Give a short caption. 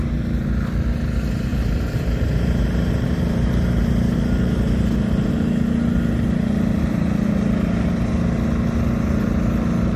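SDMO 480 kVA diesel generator's Volvo six-cylinder engine running steadily at a constant speed.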